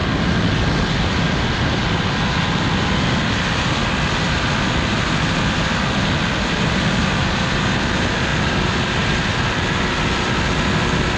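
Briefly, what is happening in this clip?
Paramotor engine and propeller running at a steady throttle in flight: a constant loud drone with a few held tones, over a dense rush of air noise.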